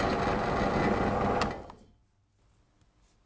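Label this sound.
power tool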